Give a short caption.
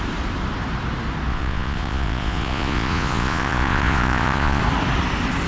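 Steady city street traffic noise: a continuous low rumble and hiss of road traffic, with no single vehicle standing out.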